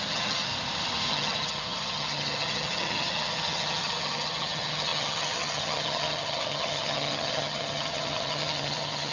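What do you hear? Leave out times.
John Deere 6250R tractor's six-cylinder diesel engine running steadily under load as it pulls a plough through the soil.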